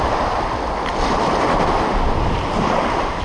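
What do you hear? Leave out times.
Small surf breaking and washing up a sandy beach.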